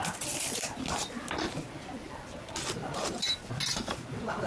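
A scattering of light clicks and taps from hand marking tools on a pine board: a steel try square, pen and tape measure being set down and handled, with a short scrape near the end.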